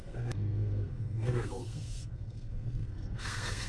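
Opel Astra's engine running steadily at low revs, heard as a low hum from inside the cabin. There is a short click about half a second in and a brief burst of hiss near the end.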